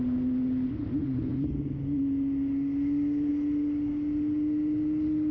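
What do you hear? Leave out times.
MV Agusta Brutale motorcycle engine heard through its Corse three-outlet exhaust while riding, pulling up in pitch through the gears with a drop back at each gear change.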